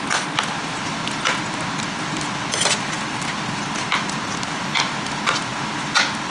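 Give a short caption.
Metal spoon clicking and scraping against a microwave cooking box while chicken and onions are stirred: sparse, irregular light taps.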